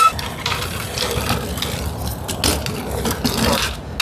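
A held tone stops just after the start, then a BMX bike's tyres rolling over rough asphalt with a low rumble and scattered clicks and knocks.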